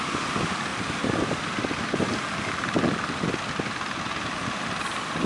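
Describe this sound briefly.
Steady wash of breaking surf with wind gusting on the microphone.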